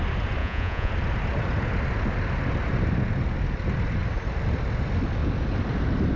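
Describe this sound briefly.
Car driving along: a steady low rumble of tyre and road noise.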